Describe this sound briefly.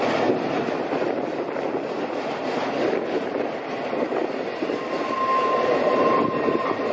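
Intermodal freight cars rolling past close by, a steady clatter of steel wheels on rail.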